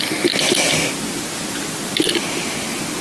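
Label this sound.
putty handling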